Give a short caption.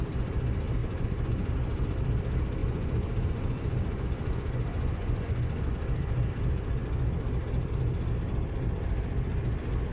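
Diesel locomotive engine running with a steady low drone, heard close up alongside the locomotive's body.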